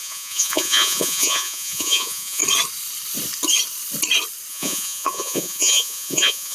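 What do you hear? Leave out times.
Metal spatula scraping and stirring sliced onions and garlic frying in oil in a metal kadai, with a steady faint sizzle.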